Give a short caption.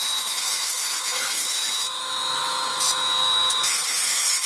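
A gouge cutting a spinning wood spindle blank on a lathe.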